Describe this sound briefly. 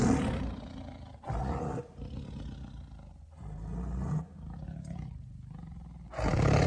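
Tiger roaring and growling: four loud roars spread through the stretch, with rough, low growls between them.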